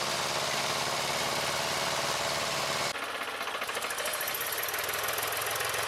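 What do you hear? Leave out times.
Farm tractor diesel engines running under load on a silage clamp, in several clips one after another.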